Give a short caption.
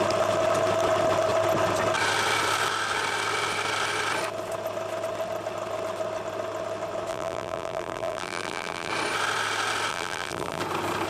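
Metal lathe running as it turns a bar of 7075-T6 aluminium: a steady machine whine and hum from the spindle drive, with tool-cutting noise. The level drops and jumps abruptly several times.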